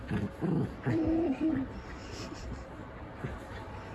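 Poodle growling in play while tugging at a sock: a few short growls in the first second, then a longer wavering whine-like growl, after which it goes quiet.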